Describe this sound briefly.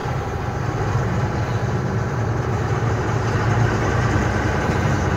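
Heavy truck's diesel engine running as the lorry drives slowly, heard from inside the cab.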